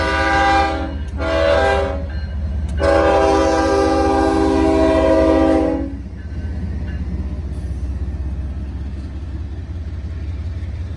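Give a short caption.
A diesel locomotive's multi-tone horn blowing for the grade crossing.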